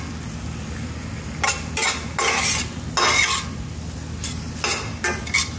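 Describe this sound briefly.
Metal slotted spatula scraping and tossing penne and spinach around a stainless-steel frying pan in quick, irregular strokes, over a steady low hum.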